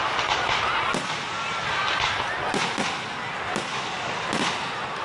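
Aerial firework shells bursting: about ten sharp bangs at irregular intervals, two of them in quick succession near the end.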